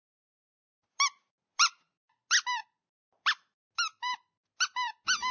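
Squeaky dog toy being squeezed repeatedly, giving short, high-pitched squeaks. They start about half a second in, come singly and in pairs, and crowd into quick runs near the end.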